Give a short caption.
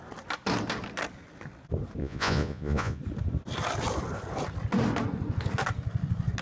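Skateboard wheels rolling on concrete and up a ramp, with repeated sharp clacks as the board's tail and trucks strike the ground and the ramp's metal edge during tricks.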